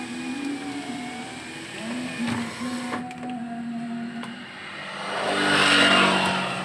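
Electric sunroof motor of a 2005 Toyota Alphard whirring steadily as the glass panel slides open, its pitch shifting slightly, with a couple of clicks about two and a half seconds in. Near the end a louder rushing noise swells and fades.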